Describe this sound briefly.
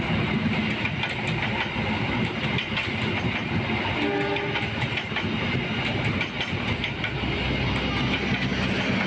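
A train of stainless-steel passenger coaches rolling past, a steady wheel-on-rail roar with clickety-clack as the wheels cross rail joints.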